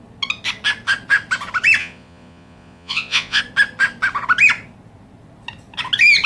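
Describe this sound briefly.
Cockatiels calling.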